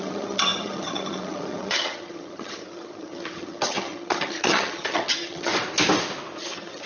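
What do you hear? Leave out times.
Metal baking sheets clattering onto oven racks and the oven door knocking shut.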